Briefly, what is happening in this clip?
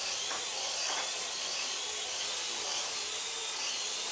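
Parrot AR.Drone quadcopter hovering: the steady high-pitched whine of its four electric motors and propellers, wavering slightly as the rotor speeds adjust.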